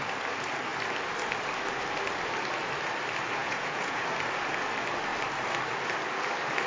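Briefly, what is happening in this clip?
Sustained applause from a large assembly of parliamentarians, many hands clapping together at a steady level.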